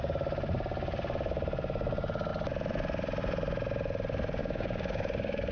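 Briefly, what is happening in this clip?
A fishing boat's motor runs steadily.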